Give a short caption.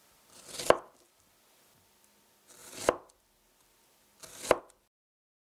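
White ceramic knife slicing strawberries on a wooden cutting board.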